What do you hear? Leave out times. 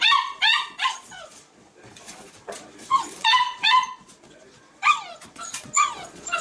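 Flat-coated retriever puppies whining, with longer wavering cries in the first part.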